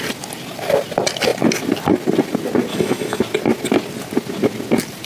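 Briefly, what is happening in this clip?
Eating sounds: bites into crumbly shortbread with chocolate paste and chewing. A dense run of crisp crunches, broken by short pauses between bites.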